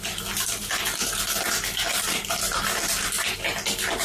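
Spoon or whisk stirring a thick almond, butter and egg filling in a mixing bowl by hand: quick, irregular wet scraping and clicking against the bowl, with a sharper knock near the end.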